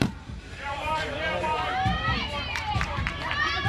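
An orange rubber kickball hitting the ground with a single sharp thump just after the start, followed by players shouting and calling out.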